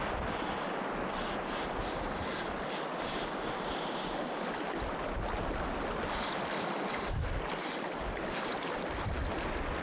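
Steady rush of a mountain river's running water, with gusts of wind buffeting the microphone now and then.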